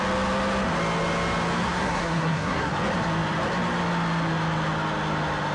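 Trans Am race car engine heard from on board at speed, running loud at high revs over wind rush, with its pitch stepping down about a second in and again near the end.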